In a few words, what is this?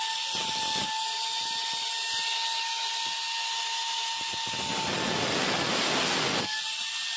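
angle grinder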